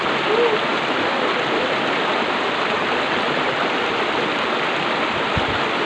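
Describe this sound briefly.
River rapids rushing and splashing over boulders: a steady, unbroken rush of water.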